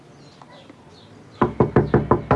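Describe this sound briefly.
Knuckles knocking on a wooden door: a quick run of about seven raps, a pause.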